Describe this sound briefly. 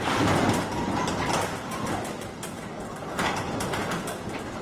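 Wooden sectional garage door rattling and clattering against its hinges and steel tracks as strong wind gusts push on it, over the rush of the wind. The noise swells and eases with the gusts.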